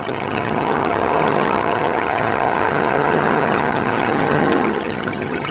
stream on the gravel of the current in the sea, White Sea, Russia - stream on the gravel of the current in the sea
Stream on the gravel of the current in the sea.
Ручей по гальке текущий в море, в лесу поет птица.